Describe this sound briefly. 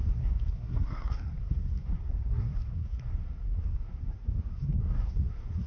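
Norco Aurum downhill mountain bike rolling fast over a dirt forest trail: a steady low rumble from the tyres and the ride, broken by scattered clicks and knocks from the chain and frame as it bounces over roots and rocks.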